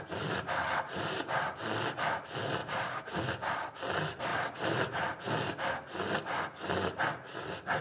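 A man panting rhythmically into a close microphone, about three breaths every two seconds, imitating a dog panting.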